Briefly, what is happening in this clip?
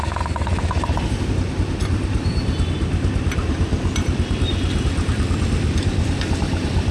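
Bajaj Pulsar 150's single-cylinder engine idling, its exhaust pulsing evenly out of a silencer fitted with a small chrome tip insert meant to deepen the note.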